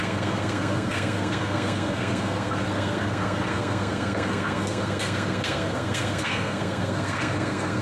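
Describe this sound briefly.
Samsung tumble dryer running: a steady motor and fan hum.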